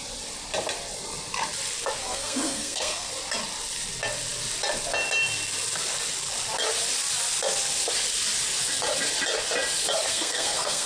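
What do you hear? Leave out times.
Food frying in a hot wok with a steady sizzle, stirred and tossed with a metal spatula that scrapes and clanks against the pan many times.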